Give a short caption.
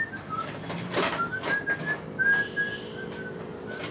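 A person whistling a tune in short, quick notes, with pauses, and a few sharp clicks and taps.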